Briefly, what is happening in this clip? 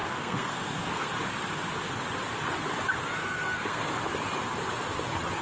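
Steady rush of water from a water-park play structure's spouts and sprays falling into a pool, with splashing from children wading and swimming.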